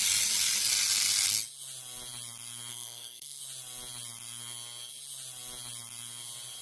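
A homemade mini grinder, a 775 DC motor with a small cutting disc, cuts into a thin metal sheet with a loud, harsh grinding hiss. About one and a half seconds in, the cut stops and the motor runs free with the disc spinning, a steady electric hum.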